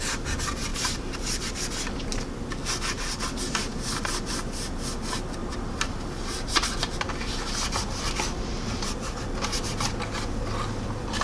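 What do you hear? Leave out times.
Paper towel rubbing over the gloss-coated plastic of a scale model aircraft in short, repeated wiping strokes, with a few light clicks: excess panel line wash being wiped off.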